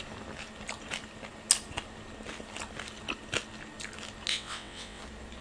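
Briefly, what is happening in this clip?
Close-miked biting and chewing of crisp golgappe (hollow fried puri shells): many sharp, irregular crunches with wet chewing between them, over a faint steady hum.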